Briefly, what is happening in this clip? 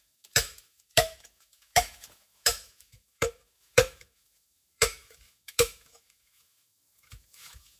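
Chopping with a blade: a few light taps.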